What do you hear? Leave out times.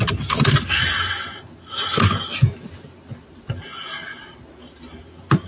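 Typing on a laptop keyboard: irregular clusters of sharp key clicks with pauses between them.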